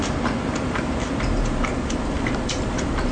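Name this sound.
clicks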